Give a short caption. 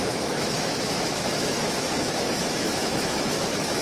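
Shuttleless towel-weaving loom running at speed: a loud, steady, fast mechanical clatter with no let-up.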